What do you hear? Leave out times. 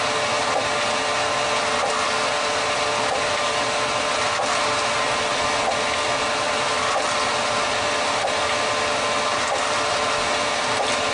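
ENCAD NovaJet 750 wide-format inkjet printer printing: a steady mechanical whine.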